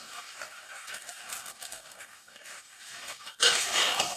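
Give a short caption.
A spatula stirring chicken curry in a metal kadai, scraping and clinking against the pan in short irregular bursts, with light sizzling from the hot pan.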